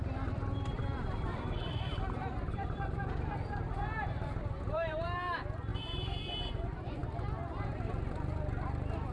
India, Karnataka, Market, Vegetables, Crowd, Binaural
Karnataka, India, 23 February 2011, 17:11